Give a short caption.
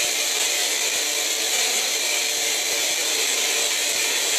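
Tesla coil discharging continuously, its sparks making a steady, loud, hissing buzz.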